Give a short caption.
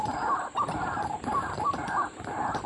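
White-breasted waterhen calls.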